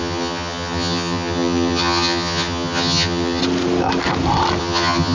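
Minelab GPX gold detector giving a steady low hum through its speaker, which drops out briefly and comes back. Over it come scratches and small clicks of gravelly soil and stones being scraped and handled next to the coil while the dirt is checked for the nugget.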